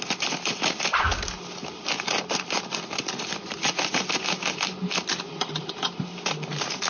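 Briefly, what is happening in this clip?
Rapid, irregular light clicks and taps from hands handling things on a tabletop.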